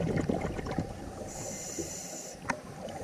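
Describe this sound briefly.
Scuba diver breathing through a regulator, heard underwater.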